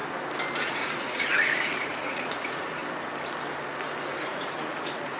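Gujiyas deep-frying in hot oil in a steel wok: a steady sizzle with light bubbling, with a few light clicks of a slotted metal spoon against the pan. The gujiyas are nearly done, browning on both sides.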